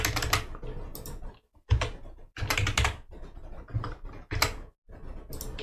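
Typing on a computer keyboard: short bursts of keystrokes with brief pauses between them.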